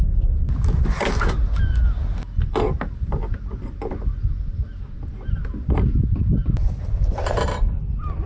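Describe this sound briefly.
Irregular metallic clicks and knocks of mounting fittings being handled and fastened onto a sailboat's stainless steel pushpit rail, over a low rumble.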